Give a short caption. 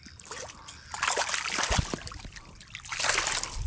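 Splashing in shallow water as a hooked striped bass thrashes at the shoreline while it is reeled in. The splashing comes in two bursts, with a few dull thumps.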